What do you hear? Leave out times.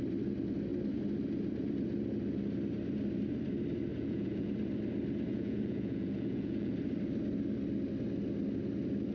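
Sport-bike engine idling steadily.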